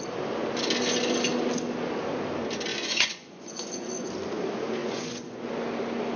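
Skid steer loader idling steadily, a low hum with a steady drone, close by. Three bursts of metal jingling and clinking come from its grapple attachment and the chain hanging from it.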